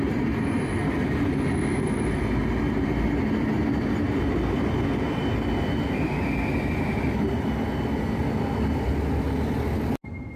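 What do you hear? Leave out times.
A CAF Urbos tram running past at close range on street track.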